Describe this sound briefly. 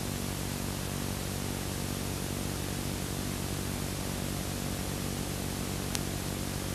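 Steady hiss and low hum of a silent soundtrack.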